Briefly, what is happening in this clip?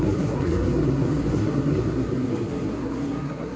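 Timberwolf TW150DHB diesel wood chipper running at a steady speed, a steady hum with no wood being chipped.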